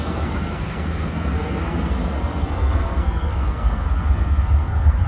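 Twin-engine widebody jet airliner on final approach, gear down, its engines heard as a steady low rumble.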